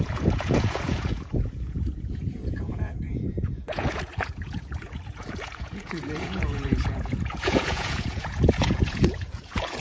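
Wind buffeting the phone's microphone, a heavy low rumble throughout, with water splashing in short hissy surges as a hooked redfish thrashes at the surface beside the boat.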